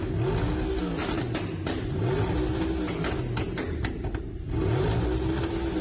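Audi R8 with a stage 1 tune and decat exhaust revved repeatedly at a standstill, the engine note rising and falling several times, with bursts of pops and crackles from the exhaust as the revs drop.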